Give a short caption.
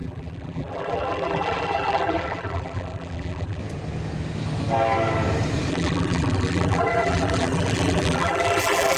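Freight locomotive's air horn blowing for the grade crossing.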